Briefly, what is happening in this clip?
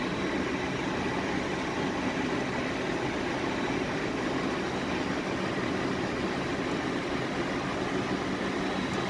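Steady flight-deck noise of a DC-9-14 in its climb just after takeoff: the even rush of airflow and of the rear-mounted Pratt & Whitney JT8D turbofans at climb power, with faint steady high whine tones on top.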